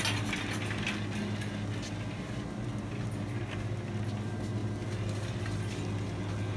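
Steady low hum of store background noise, with a single sharp click shortly after the start.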